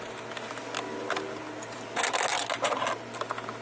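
Small sharp clicks and taps of a metal Allen key worked in a hole in a PVC pipe: one click a little over a second in, then a quick cluster about two to three seconds in, over a faint steady hum.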